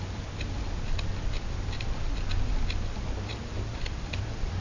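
Carving knife taking short shaving cuts in birch wood, each cut a crisp little click, about a dozen at an uneven pace of two or three a second, over a steady low rumble.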